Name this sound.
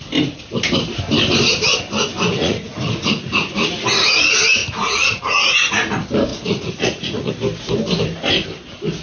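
pig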